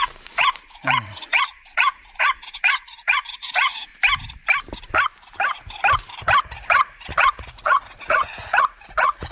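White-breasted waterhen (ruak-ruak) calling: a loud, monotonous croaking note repeated about two to three times a second without a break. Low thumps sound underneath from about four seconds in.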